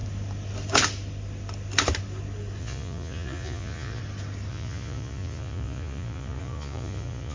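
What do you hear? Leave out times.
A steady low hum.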